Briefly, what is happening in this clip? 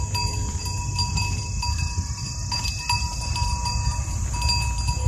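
Livestock bells clinking now and then as animals move about, the ringing tones brightening with each knock, over a low rumble and a steady high hiss.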